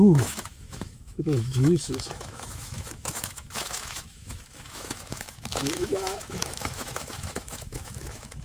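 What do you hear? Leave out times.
Aluminium foil crinkling and crackling as a tinfoil packet of campfire-cooked fish is peeled open by hand, in irregular bursts of crackles throughout.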